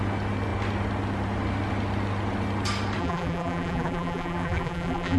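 Steady low hum with an even background rumble, with one brief sharp sound about two and a half seconds in.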